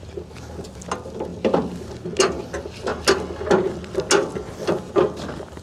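Heavy paper cement sack crinkling and crackling as it is gripped and pulled at by hand to open it: an irregular run of sharp paper crackles starting about a second in.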